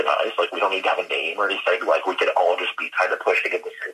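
Speech only: a person talking without pause, with the thin, narrow sound of a phone or remote call line.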